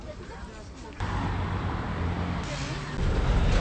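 Outdoor street ambience: a steady low traffic rumble with indistinct background voices. It gets louder about a second in.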